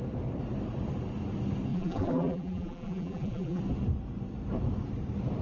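Steady road noise heard inside a moving car's cabin: engine hum and tyres running on a wet, snowy road. There is a brief swell about two seconds in and a short thump about four seconds in.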